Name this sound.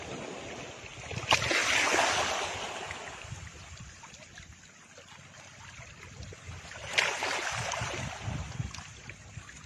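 background soundtrack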